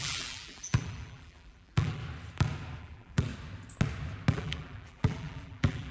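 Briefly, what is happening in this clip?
Basketball bouncing on a gym floor and being passed between players.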